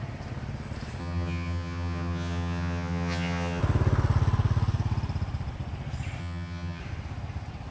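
A vehicle engine passing by, its low pulsing rumble growing louder to a peak about four seconds in and then fading away. A single sharp click comes just before the peak.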